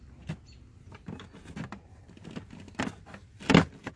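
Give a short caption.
Plastic trim pins and trunk lining panels of a car being pushed into place by hand: a run of separate sharp clicks, knocks and rustles.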